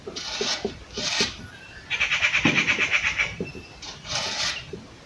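Marker pen squeaking and rubbing across a whiteboard in a few short strokes, with one longer, louder stretch of squeaking starting about two seconds in.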